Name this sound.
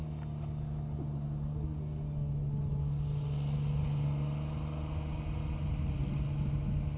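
golf cart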